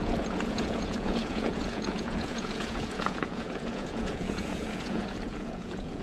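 Trek Slash mountain bike rolling along a dirt trail: a steady rush of tyre and wind noise with scattered clicks and rattles from the bike, easing off slightly toward the end.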